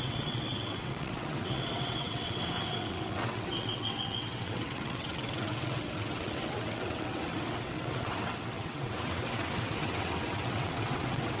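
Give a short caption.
Several go-kart engines running together as the karts circle the slick track, a steady drone.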